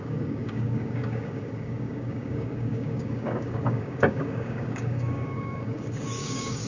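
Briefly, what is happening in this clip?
JCB telehandler's diesel engine running steadily, heard from inside the cab.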